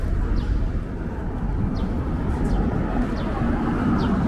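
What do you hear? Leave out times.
Ambience of a covered pedestrian shopping arcade: a steady murmur of people and their footsteps.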